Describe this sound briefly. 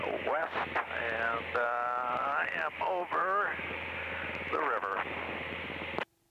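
Aircraft radio voice transmission heard over the cockpit intercom, narrow and tinny, over a low steady hum.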